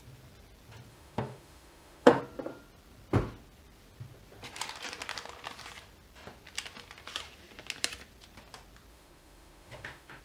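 Three sharp knocks as hard items are handled and set down on a silicone repair mat, the loudest about two seconds in. Then the crinkling rustle of an anti-static plastic bag holding a replacement Samsung Galaxy S10 display as it is handled and drawn from its paper envelope, with a few light clicks and taps after.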